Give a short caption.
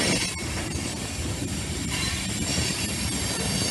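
Freight train of tank cars rolling past on curved track, with a steady rumble and clatter of wheels on rail and high-pitched wheel squeal from the flanges grinding on the curve.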